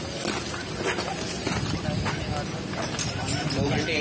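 A bull pawing and scraping at loose sand with its hooves, with scattered sharp knocks. People are talking in the background.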